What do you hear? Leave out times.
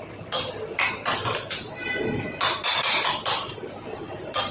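Metal spoon clinking and scraping against a ceramic bowl while mixing a shredded chicken, grated egg and mayonnaise sandwich filling.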